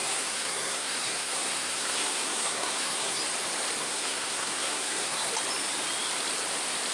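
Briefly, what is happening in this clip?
Shallow rocky stream running steadily over stones, with a few light knocks here and there.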